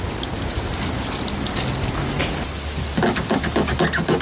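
Cloth rubbing over a car's painted bodywork: a steady swishing hiss, then from about three seconds in a quick run of short wiping strokes, several a second.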